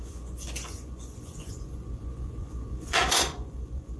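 Kitchen clatter of a saucepan and wooden spoon being handled on a gas stove, with two quick, loud knocks close together about three seconds in.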